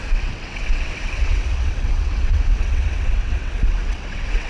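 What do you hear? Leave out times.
Wind rumbling on the microphone over small waves washing onto the sand.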